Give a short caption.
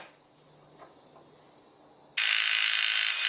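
Small electric scroll saw running and cutting into a small block of hardwood, a steady, hissing saw noise with a faint high whine.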